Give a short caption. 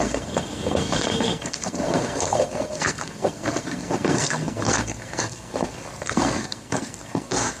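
Close-miked chewing and wet mouth clicks of eating rice with egg curry by hand, mixed with the squish of fingers working rice into the curry on a steel plate. Many scattered sharp clicks throughout.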